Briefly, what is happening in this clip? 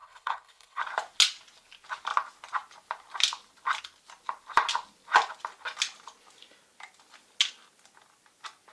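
A 2 mm hex driver backing out small screws from the plastic centre brace of a Redcat MT10E RC monster truck chassis. It makes an irregular patter of small clicks, scrapes and plastic rattles, with a few sharper clicks now and then.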